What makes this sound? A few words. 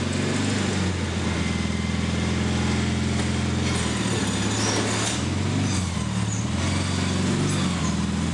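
tractor engine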